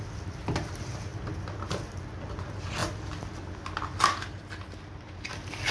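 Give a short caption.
Cardboard tablet box and paper insert being handled: rustling paper and card with scattered light knocks as the tray is set down and the insert is pulled out.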